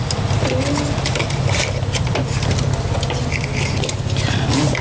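Small clicks and taps of plastic and metal printer parts being handled and lined up by hand, over a steady low rumble of road traffic.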